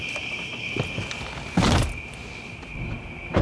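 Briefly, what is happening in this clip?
Insects chirring in a steady high drone, with scattered light footsteps and knocks.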